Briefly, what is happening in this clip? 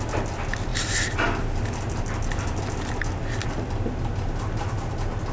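A pet rabbit moving against a person's jeans: soft rustling of fur on denim and a few light clicks.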